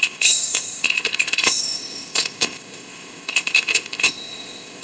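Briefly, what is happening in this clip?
Clutch plates of a GM NP246 transfer case clinking and clicking irregularly as the steels and frictions are stacked one by one into the clutch drum, a few of the metal plates giving a short ring.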